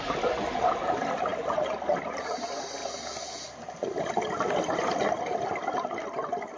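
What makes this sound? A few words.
water bubbles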